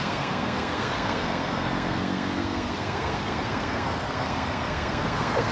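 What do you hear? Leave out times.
Steady road traffic noise from a busy city street, vehicles running past, with two short sharp clicks.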